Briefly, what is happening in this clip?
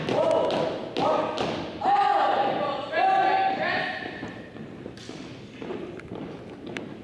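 Drill commands called out in a drawn-out, held voice in a gym, with the thumps of a color guard's boots and steps striking the wooden floor in unison as they turn and march.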